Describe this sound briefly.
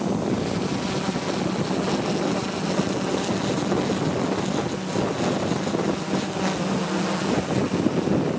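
Rotor aircraft in steady flight, heard from on board: a constant rushing rotor noise with a steady hum and a thin high whine held throughout.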